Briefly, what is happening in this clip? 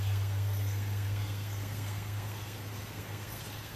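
Ruby-throated hummingbirds giving short, high squeaky chips and chatters scattered throughout, the aggressive calls of birds chasing each other off a feeder.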